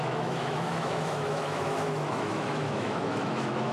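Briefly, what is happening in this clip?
Dirt semi-late model race cars' V8 engines running hard in a heat race, loud and continuous, the pitch rising and falling as the cars power through the turns and pass by.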